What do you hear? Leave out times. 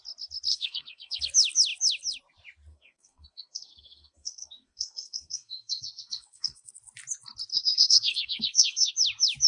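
A songbird singing.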